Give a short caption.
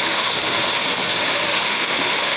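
Motorised booster of a toy car race track whirring steadily, with plastic toy cars clicking and rattling along the plastic track.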